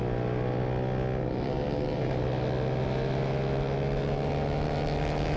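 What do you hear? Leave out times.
Yamaha Jupiter MX 135's stock single-cylinder four-stroke engine under hard acceleration, heard from the rider's seat: the revs climb and break several times as it shifts up through the gears.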